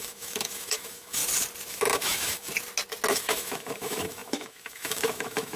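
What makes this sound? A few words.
stick blender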